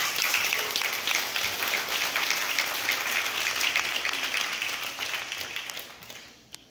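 Audience applauding, a dense patter of many hands clapping that dies away about three-quarters of the way through. A single sharp tap follows near the end.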